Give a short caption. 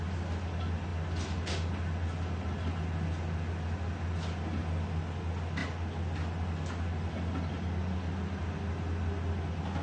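Gas stove burner running steadily under a lidded wok, a constant low hum and rush, with a few faint light clicks scattered through.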